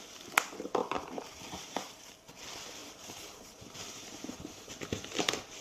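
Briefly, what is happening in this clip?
Plastic bubble-wrap mailer being pulled and peeled off a cardboard box, crinkling and crackling irregularly.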